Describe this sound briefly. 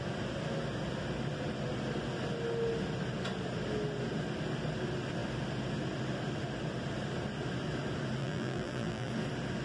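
Steady rumble and hiss inside a moving light rail car.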